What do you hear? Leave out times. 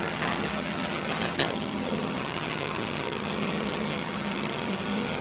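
Wheeled excavator's diesel engine running steadily under hydraulic load while the machine digs and dumps soil.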